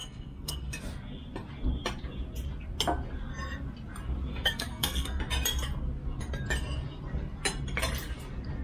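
Cutlery and dishes clinking during a meal: spoons and chopsticks tapping against bowls and plates in many short, scattered clicks, some with a brief ring.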